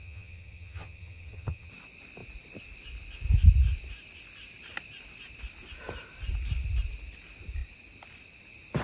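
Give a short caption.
Steady high insect trilling on several pitches at once, with scattered clicks and a few dull thumps of hoes digging into soft soil.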